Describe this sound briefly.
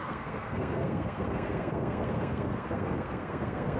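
Wind buffeting a microphone mounted outside on the roof of a moving car, with steady road and tyre noise from the car driving along underneath.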